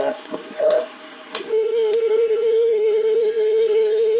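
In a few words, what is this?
rotary phone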